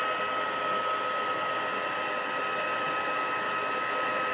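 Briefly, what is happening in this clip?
Embossing heat tool running steadily, blowing hot air to melt and set embossing powder on cardstock. It makes an even rush of air with a thin steady high whine over it.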